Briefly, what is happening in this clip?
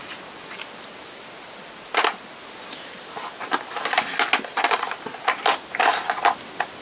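Small plastic lids being taken off watercolor paint pots and set down on a table.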